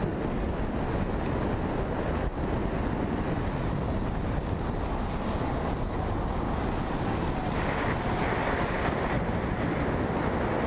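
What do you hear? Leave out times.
Steady rush of wind buffeting an action camera's microphone during a tandem paraglider flight, loud and unbroken.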